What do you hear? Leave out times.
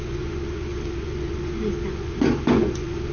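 Electric pedestal fan running with a steady hum, and sharp clicks of scissors being worked at fabric-covered cardboard.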